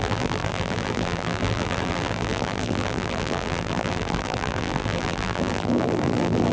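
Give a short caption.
Steady rain in a thunderstorm, with two louder claps of thunder.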